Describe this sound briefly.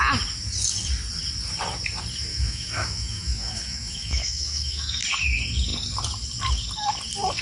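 Steady high-pitched drone of insects.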